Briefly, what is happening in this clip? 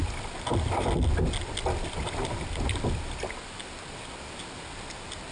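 Water splashing and knocks against the hull of a plastic sit-on-top kayak as a wet dog is hauled out of the sea and aboard.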